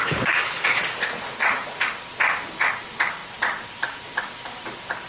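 Scattered hand claps dying away: separate sharp claps about two or three a second that grow fainter and stop about four and a half seconds in.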